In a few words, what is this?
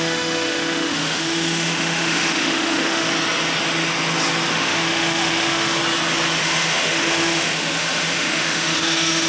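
machine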